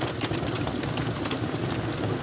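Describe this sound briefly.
Typing on a laptop keyboard: a steady run of light, irregular key clicks.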